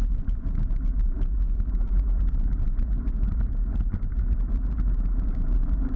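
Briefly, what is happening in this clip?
Riding noise from a bicycle with knobbly tyres, taken from a handlebar camera: steady wind buffeting on the microphone and a rumble of the tyres on tarmac.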